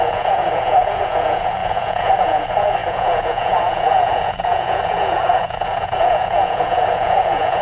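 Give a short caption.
Midland WR-120EZ weather radio's speaker playing a garbled NOAA Weather Radio broadcast on 162.475 MHz: voices of several weather stations overlap with static, so no words come through clearly. This is co-channel interference from distant transmitters flooding in, which the owner puts down to the local transmitter dropping off the air.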